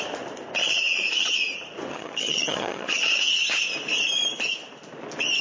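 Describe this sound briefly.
Fireworks going off all around.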